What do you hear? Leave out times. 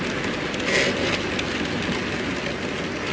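Model freight train of high-sided open wagons rolling along the track: a steady, fine rattling clatter of small wheels on the rails.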